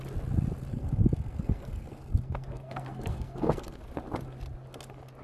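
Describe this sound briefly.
Mountain bike being ridden over a rough trail: irregular knocks, thumps and rattles from the bike bouncing over bumps.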